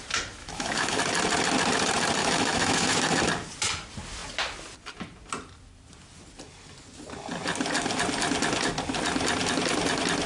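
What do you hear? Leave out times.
Electric sewing machine stitching at speed.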